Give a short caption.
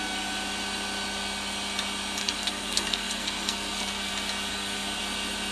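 Metal lathe running steadily with a steady multi-tone whine from its motor and gears, its chuck spinning a threaded rod as the rod's end is machined to take a motor shaft, with a few faint clicks.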